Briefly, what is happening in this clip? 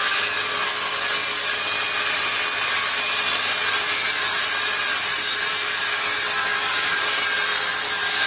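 Festool HKC55 18V cordless circular saw spinning up and cutting through wood, a loud steady whine and rasp of the blade in the cut.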